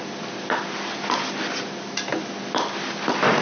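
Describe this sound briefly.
Scattered light clicks and taps of a spatula and brush against a porcelain bowl and a lacquered plate as red lacquer is stirred and brushed on, about a dozen in all.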